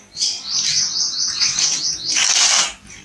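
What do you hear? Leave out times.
Dry leaf litter crunching and crackling in sharp, irregular bursts as macaques scuffle and move over it, opening with a fast run of short high pulses.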